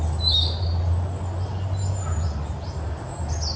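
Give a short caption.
A young male narcissus flycatcher singing: phrases of quick high notes.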